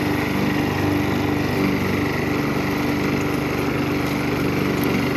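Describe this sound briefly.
Gasoline walk-behind lawn mower engine running steadily at a constant pitch.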